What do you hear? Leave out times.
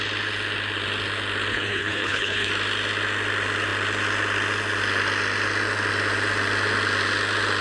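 Massey Ferguson 6480 tractor's six-cylinder diesel engine working under load as it pulls a subsoiler through the ground. It is a steady drone that grows louder throughout as the tractor approaches.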